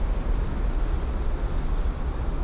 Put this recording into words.
Tånga forest, Vårgårda. Recorded with Tascam DR-100 mk3 and primo EM-172 stereo pair.